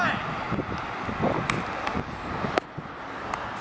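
A voice and laughter outdoors over a noisy background, with two brief sharp knocks about a second apart near the middle.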